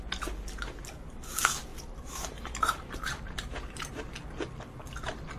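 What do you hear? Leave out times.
Close-miked chewing and biting of a mouthful of apple fresh-cream cake: irregular crunchy clicks and mouth sounds.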